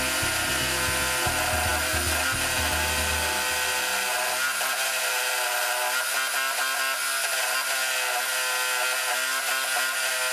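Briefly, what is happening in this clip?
Homemade mini scroll saw running, its blade cutting thin fibreboard with a steady mechanical drone and hiss.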